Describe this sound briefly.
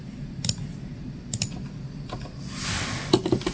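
Computer keyboard keys clicking sparsely and irregularly over a steady low hum.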